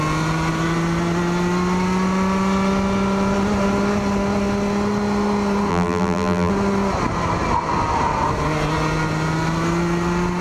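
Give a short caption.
Racing kart engine at full throttle, heard from on board.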